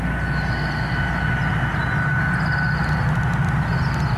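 Steady outdoor background of low rumble, with a short high trill repeating about every two seconds.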